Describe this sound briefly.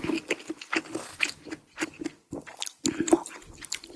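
Close-miked mouth sounds of eating tsukemen noodles: wet chewing.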